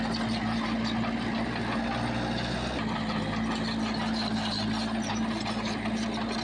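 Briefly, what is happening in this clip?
Diesel engine of heavy earthmoving machinery running steadily, its pitch shifting slightly as the load changes, with a continual metallic rattle.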